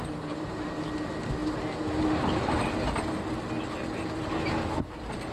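Steady engine drone and road rumble heard inside a moving coach, with a sharp click about five seconds in and a brief dip in level after it.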